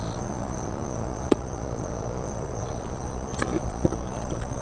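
Crickets trilling steadily in one high, constant tone over a low outdoor rumble, with a single sharp knock about one and a half seconds in and a few lighter clicks near the end.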